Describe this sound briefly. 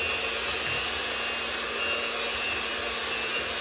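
Hamilton Beach electric hand mixer running steadily, its beaters whirring through a bowl of dessert filling that is being beaten until it is thick like whipped cream.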